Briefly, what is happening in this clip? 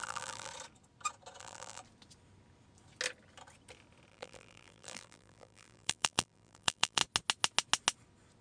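Hand rasp scraping along a wooden tomahawk handle clamped in a steel bench vise, a long steady rasping with brief pauses.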